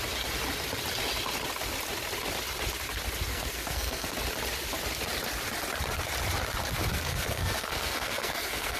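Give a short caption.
Heavy rain falling steadily.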